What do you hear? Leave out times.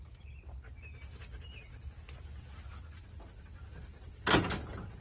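A dog panting and snuffling close by over a steady low rumble.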